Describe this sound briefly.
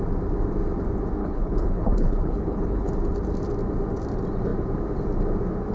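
Cabin noise of a Land Rover Discovery 4 crawling along a rutted track in low range.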